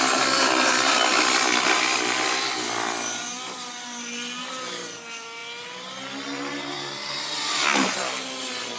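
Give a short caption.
Align T-REX 700N nitro RC helicopter in flight, its YS 120SR glow engine and rotor note rising and falling in pitch and loudness as it passes and manoeuvres.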